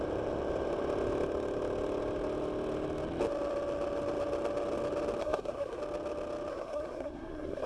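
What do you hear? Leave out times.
Motorcycle engine running under way, with wind and road noise. The engine note shifts a few times.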